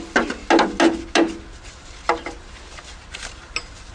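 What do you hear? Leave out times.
Radiator mounting bolts being tightened.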